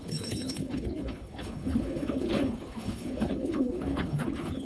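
Homing pigeons cooing, low repeated wavering calls, with a few light knocks in between.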